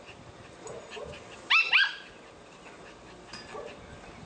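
Small poodle barking in play: two quick, high-pitched barks close together about two seconds in.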